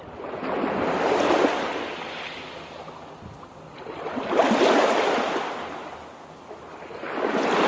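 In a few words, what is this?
sea waves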